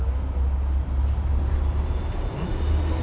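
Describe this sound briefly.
Hong Kong double-decker electric tram running along its street track, heard from the upper deck: a steady low rumble from the motors and wheels, with scattered light clicks and rattles.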